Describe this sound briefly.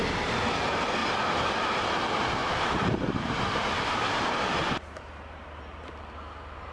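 Double-deck passenger train passing at speed: a steady rolling rumble with a held humming tone and overtones on top.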